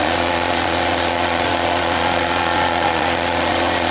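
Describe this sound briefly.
Portable generator's engine running at a steady speed, a constant drone with a hiss over it.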